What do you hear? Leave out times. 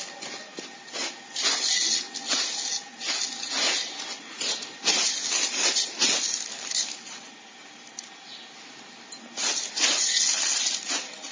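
Dry uncooked basmati rice grains rustling and pattering as a hand sweeps and pushes them across a tray while picking them over for stones.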